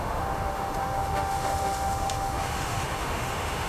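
Steady low background rumble of distant traffic outdoors, with a faint thin steady tone through most of it and a few faint ticks.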